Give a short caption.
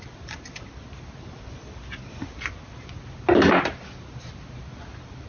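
Small handling noises of tape and tools on a wooden workbench: scattered light clicks and rustles.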